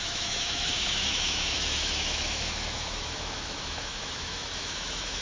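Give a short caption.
Road traffic in heavy rain, heard from a moving vehicle.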